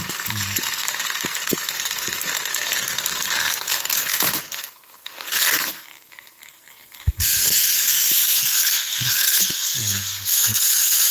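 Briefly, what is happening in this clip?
Battery-powered toy train motors whirring and rattling on plastic track, with sharp clicks and clatter from wheels and plastic parts. Two engines push against each other under load.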